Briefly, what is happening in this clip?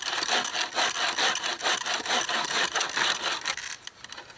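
Hand saw cutting through wood in fast, steady back-and-forth strokes.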